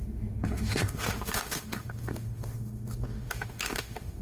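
Irregular sharp clicks and knocks, the loudest a little over a second in, over a low steady hum.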